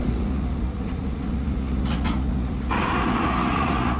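Diesel engine of a container lorry running low as the lorry reverses slowly. About three seconds in comes a sharp hiss of compressed air from its air brakes, lasting about a second.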